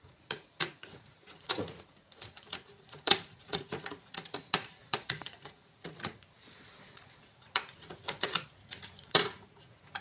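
Irregular sharp clicks, taps and light clatter of a screwdriver working on the screws and plastic housing of an air conditioner's indoor unit, as the screws are undone and the plastic parts are handled.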